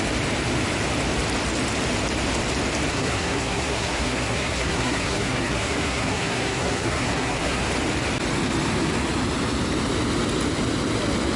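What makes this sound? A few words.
river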